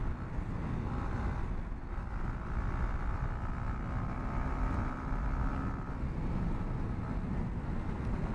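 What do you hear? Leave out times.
Motorcycle ridden at road speed, heard from the rider's seat.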